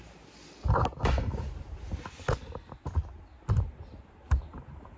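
Handling noise as the camera is picked up and moved round to the front of the grooming table: a handful of sharp knocks and clicks over dull thumps, the loudest about a second apart, with smaller ticks between.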